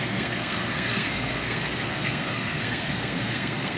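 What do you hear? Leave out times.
Steady rush of running water in a koi pond, an even hiss with no break.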